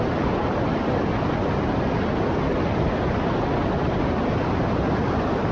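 Shallow rocky river rushing over boulders and small rapids: a steady, even rush of water.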